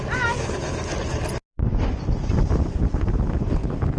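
After a brief cut, wind buffeting the microphone over the rush of a motorboat running at speed across open water, a loud, dense, low rumble.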